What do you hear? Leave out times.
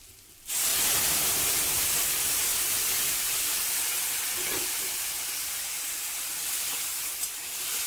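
Vegetables and fox nuts frying in oil in a metal kadai, with a metal spatula scraping and clicking against the pan.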